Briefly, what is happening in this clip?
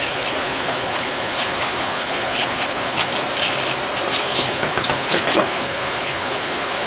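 Hobby knife blade cutting curved scallops through a paper plan into foam board: irregular short scratching and crackling strokes over a steady hiss.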